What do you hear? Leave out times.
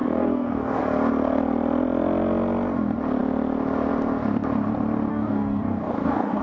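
Dual-sport motorcycle engine idling.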